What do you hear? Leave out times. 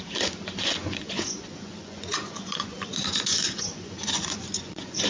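Close-miked mouth sounds of biting and chewing colourful ice and candy pearls.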